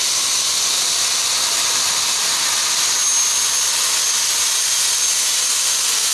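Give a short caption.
JIH-I 18DE automatic aluminium cutting saw running through repeated feed-and-cut cycles: a steady loud hiss from the running machine.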